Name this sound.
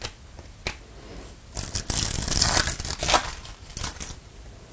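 card pack wrapper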